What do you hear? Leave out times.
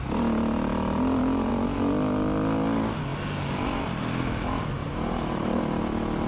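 KTM motorcycle engine running under way, its revs rising and falling repeatedly as the throttle opens and closes, with a few short drops in level along the way.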